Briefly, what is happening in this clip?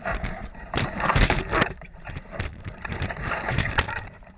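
Leaves and branches scraping and rustling against a quadcopter caught in a tree as it is prodded with a long irrigation pipe, in irregular loud bursts, heard close on the quad's own onboard camera.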